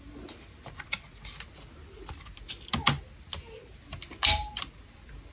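DDR3L laptop RAM module being seated in its slot: a few light clicks and taps, then a sharp snap with a brief ring about four seconds in as the module clicks into place.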